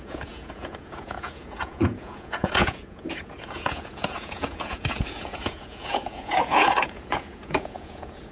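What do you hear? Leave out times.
Hands handling and opening a paperboard box.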